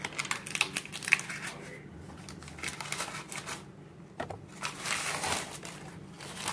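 Backing paper of a sticky-back floor tile crinkling and rustling as it is peeled and pulled out from under the tile, in about four short spells.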